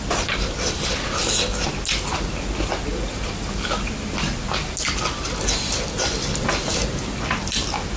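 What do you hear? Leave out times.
Close-up chewing and biting of spicy larb and fresh raw vegetables: wet mouth clicks and crunches throughout.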